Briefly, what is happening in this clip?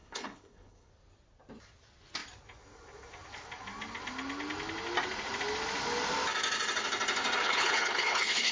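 Wood lathe with a gouge cutting a spinning resin-and-burl hybrid orb, a loud rough scraping.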